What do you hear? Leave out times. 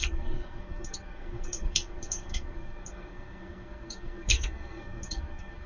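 Computer mouse buttons and keyboard keys clicking irregularly, about a dozen light, sharp clicks, over a faint steady hum.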